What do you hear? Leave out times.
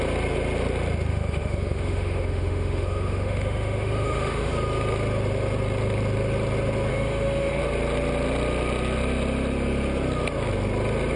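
Four-wheeler ATV engine running steadily under way, its note rising and falling a few times with the throttle.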